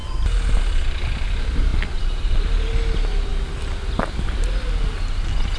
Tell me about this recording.
soundmap nrw: social ambiences/ listen to the people in & outdoor topographic field recordings